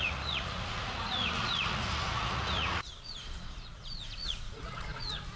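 Birds chirping: repeated short, falling chirps, a few each second, over a steady low hum that drops away abruptly about three seconds in.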